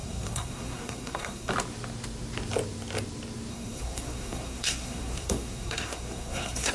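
Scattered light clicks and taps of a small Phillips screwdriver and tiny screws against the aluminium lower case of a 13-inch unibody MacBook Pro, as the bottom-case screws are taken out and the case is handled. The sharpest clicks come about four and a half seconds in.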